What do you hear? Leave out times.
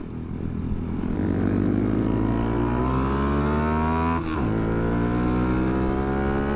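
Honda Monkey's single-cylinder four-stroke engine accelerating through the gears.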